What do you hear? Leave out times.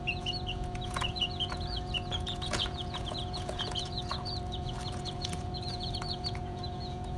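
A flock of young chicks peeping in quick runs of short, high cheeps, over a steady low hum and a few sharp clicks.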